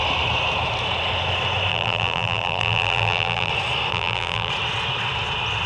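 HO-scale Southern Pacific F-unit model diesel locomotive running along the track: a steady high whine over a low engine drone.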